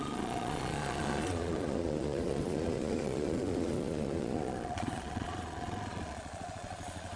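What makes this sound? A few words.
motorcycle engine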